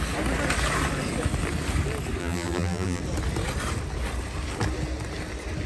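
Busy outdoor ice rink ambience: indistinct voices of the crowd over a steady noise of skates on the ice.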